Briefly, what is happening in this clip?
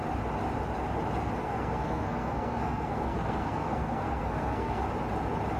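Class 33 diesel locomotive D6575's Sulzer eight-cylinder engine idling steadily, with no change in pitch or level.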